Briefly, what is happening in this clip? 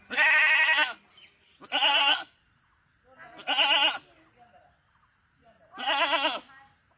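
Two goats bleating back and forth.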